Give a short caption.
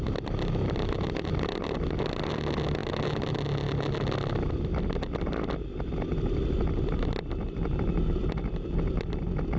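Sport motorcycle's engine running at a steady pitch at road speed under heavy wind rush on the onboard microphone.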